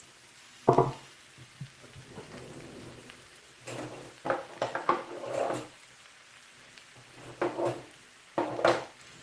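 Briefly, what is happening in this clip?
Sliced onions sizzling in hot oil in a frying pan, a steady high hiss.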